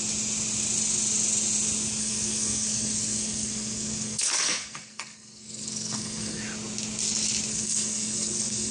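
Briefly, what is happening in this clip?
Two loud shots from a 1-inch PVC pneumatic marble gun, line-fed with air at 130 psi.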